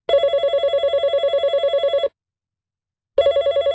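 Telephone ringing with a rapid trill: one ring of about two seconds, a pause of about a second, then a second ring starting near the end.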